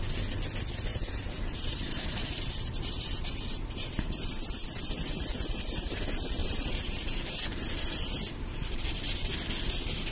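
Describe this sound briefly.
Sharpie marker tip rubbing and scratching across paper in quick back-and-forth shading strokes, with a few brief breaks where the tip lifts.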